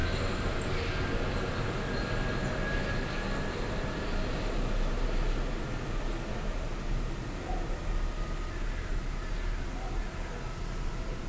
michelau, station
At the station of Michelau on a sunday morning. A train driving in, a few passengers enter the train, the train leaves the station again - the morning silence.
Michelau, Bahnhof
Am Bahnhof von Michelau an einem Sonntagmorgen. Ein Zug fährt ein, ein paar Fahrgäste steigen ein, der Zug fährt wieder aus dem Bahnhof heraus - die Morgenstille.
Michelau, gare
À la gare de Michelau, un dimanche matin. Un train entre en gare, quelques rares passagers montent dans le train le train quitte à nouveau la gare – le silence du matin
Project - Klangraum Our - topographic field recordings, sound objects and social ambiences